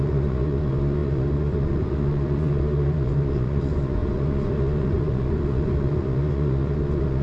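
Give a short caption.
Steady cabin noise of an Airbus A220 in the climb: the hum of its Pratt & Whitney PW1500G geared turbofan engines mixed with airflow, heard from a seat beside the wing.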